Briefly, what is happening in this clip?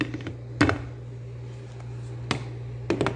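Hard plastic baby dolls being set down and shifted on a glass tabletop.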